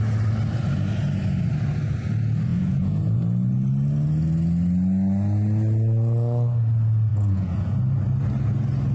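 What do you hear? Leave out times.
Road traffic passing close by on a city street: a vehicle's engine accelerates.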